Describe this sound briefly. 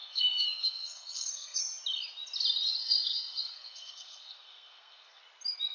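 Birds chirping and singing over a steady faint hiss.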